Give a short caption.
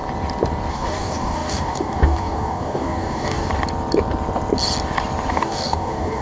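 A boat's motor running steadily, with scattered light knocks and clicks.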